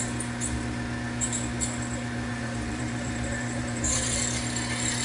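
Small metal lathe running with a steady motor hum while the cutting tool trims the threads off a tiny 0-80 screw. Light scratchy ticks of the cut come in the first two seconds, and a sharper high hiss joins about four seconds in.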